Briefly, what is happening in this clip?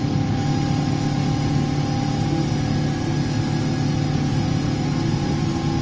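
Steady rumble of Airbus A350 cockpit noise during a go-around climb.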